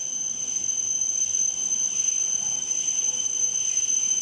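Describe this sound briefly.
E6+E5 series Shinkansen train pulling into the station and slowing down, its high steady electric whine with a weaker lower tone growing louder as it approaches, while a lower tone slowly falls in pitch.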